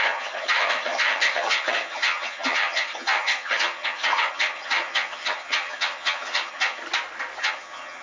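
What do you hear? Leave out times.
Hot wort being stirred fast in a stainless steel brew kettle with a long paddle, whirlpooling it to pull the hop debris into the centre.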